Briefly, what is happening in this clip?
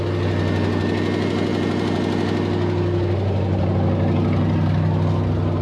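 Chrysler 360 (5.9 L) V8 idling high, around 2,000 rpm, and rough: the sign of a vacuum leak at the PCV valve.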